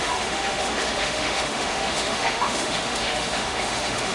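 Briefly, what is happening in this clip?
Fish aquarium water trickling and dripping steadily over a low, even hum from the tank's running pump.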